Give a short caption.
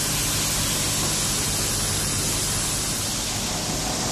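Turbosol TM250E pneumatic screed pump at work: a steady engine running under a loud, even rush of compressed air driving screed down the delivery hose.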